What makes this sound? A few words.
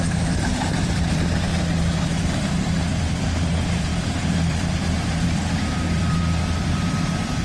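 combine harvester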